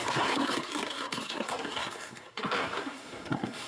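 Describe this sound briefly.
Plastic shrink wrap crinkling and small cardboard trading-card boxes being handled and set down, with many light taps and knocks, in two busy spells.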